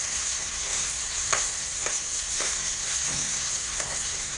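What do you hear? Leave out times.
Ground meat and diced vegetables sizzling in a frying pan while a utensil stirs them.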